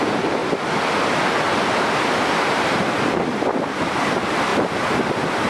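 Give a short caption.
A large waterfall rushing steadily, a dense unbroken hiss of heavy falling water.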